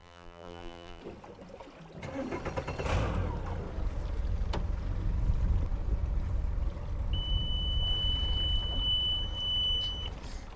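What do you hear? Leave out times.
Boat's outboard motor running with a low rumble while its warning alarm beeps.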